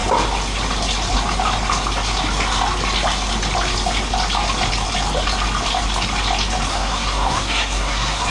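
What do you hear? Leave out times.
Paintbrush dabbing and spreading a thick caustic soda and xanthan gum paste onto a painted metal panel: soft wet brushing over a steady background hiss.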